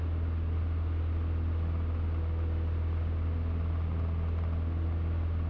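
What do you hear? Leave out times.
Cessna 152's four-cylinder Lycoming engine and propeller droning steadily in flight, heard inside the cockpit, with a deep hum and the same level throughout.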